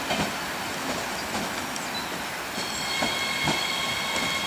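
A train moving along the tracks, its wheels knocking now and then over rail joints. About three seconds in, a steady high squeal of several tones sets in over the rumble.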